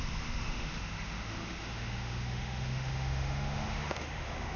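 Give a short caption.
Road and engine noise inside the cabin of a Toyota Vellfire 3.5 V6 minivan driving on a wet road.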